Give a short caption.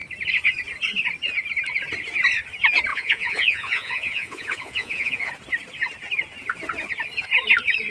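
A flock of 18-day-old broiler chicks peeping continuously, a dense chorus of rapid, high chirps overlapping one another.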